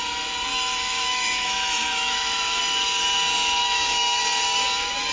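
Small toy quadcopter drone hovering, its propellers and motors giving a steady buzzing whine made of several high tones that waver slightly.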